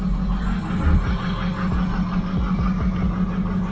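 Ford pickup's diesel engine idling steadily, heard from inside the cab, just after a morning start.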